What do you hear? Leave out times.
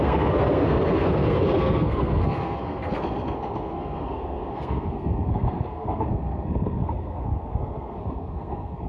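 Passenger train coaches running past close at speed, a loud, steady rumble and clatter of wheels on the rails.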